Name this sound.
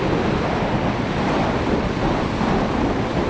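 wind noise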